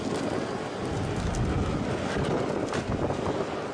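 Wind buffeting the microphone in a low, uneven rumble, mixed with car noise.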